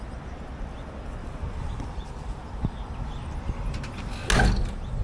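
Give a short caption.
A car trunk lid being shut: a few soft knocks and clicks of handling.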